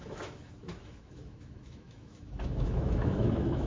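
Household movement noises: a few faint clicks, then a low rustling rumble for about a second and a half, ending in a sharp knock.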